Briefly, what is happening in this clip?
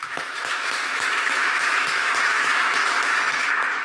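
Audience applauding, starting at once, swelling.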